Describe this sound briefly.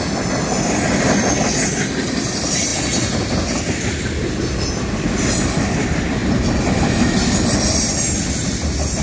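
Freight cars rolling past close by: the steady rumble of steel wheels on rail.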